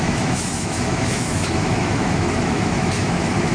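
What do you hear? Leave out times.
Sock boarding and steaming machine (HELIOT Socksteam-MIDI) running steadily, with short hisses now and then.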